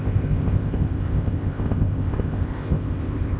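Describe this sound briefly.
Honda Transalp 750's parallel-twin engine running steadily under way, with wind buffeting the microphone.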